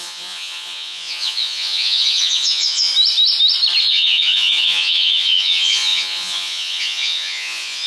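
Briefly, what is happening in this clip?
Woodland songbird chorus: many birds singing at once, dense rapid high chirps and trills overlapping.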